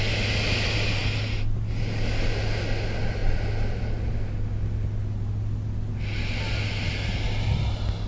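A person breathing audibly while holding a yoga pose: three long, slow, airy breaths, with a pause before the last, over a steady low hum.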